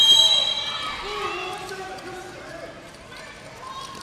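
A short, steady, high-pitched blast of a referee's whistle about a quarter-second in, lasting roughly half a second, followed by faint voices in the hall that fade away.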